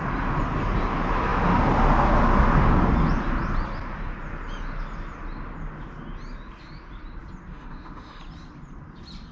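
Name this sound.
birds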